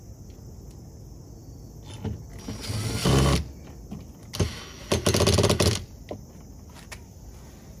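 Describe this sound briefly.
Cordless drill driving screws into an RV door latch plate, in three short runs with small clicks between them.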